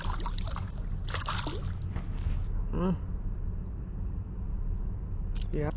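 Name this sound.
fish splashing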